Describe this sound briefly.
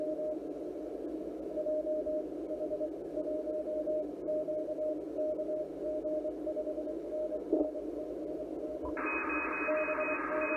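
ICOM IC-746 shortwave transceiver receiving Morse code: a keyed tone of dots and dashes over receiver hiss, heard muffled through the narrow 500 Hz CW filter.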